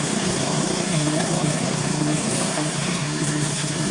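Steady low hum of distant motor traffic with a faint hiss over it, and a faint light tick near the end.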